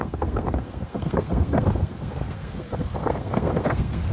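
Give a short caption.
Strong storm wind blowing across a phone's microphone in loud gusts, with quieter lulls between the surges.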